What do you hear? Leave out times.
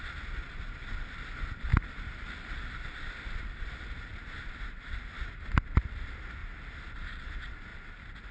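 Snowboard sliding and carving on groomed packed snow: a steady scraping hiss that swells with each turn, with wind rumble on the body-mounted action camera's microphone.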